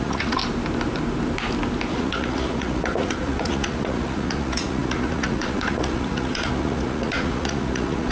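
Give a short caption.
Small screwdriver clicking and scraping against a screw and the metal brush-retaining clamp of a variac, in many short irregular ticks, over a steady low hum.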